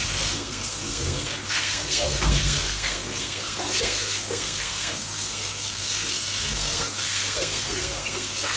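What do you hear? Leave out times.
Water from a hand-held shower running and splashing on the floor of a shower cabin, a steady hiss, under a steady low hum, with a few light knocks.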